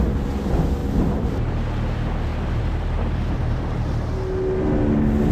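Outboard motor driving a small fishing boat under way, with wind buffeting the microphone and water rushing past the hull. The motor's steady hum shifts to a higher note about four seconds in.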